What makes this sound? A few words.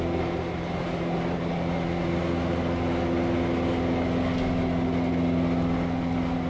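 ventilation fan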